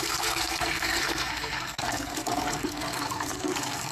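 Sugarcane juice poured in a steady stream from a plastic bucket through a steel mesh strainer into an aluminium pot, splashing as the pot fills, with a short sudden break near the end.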